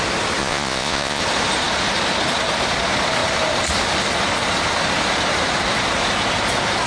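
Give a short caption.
Diesel engines of intercity coaches running over steady traffic noise.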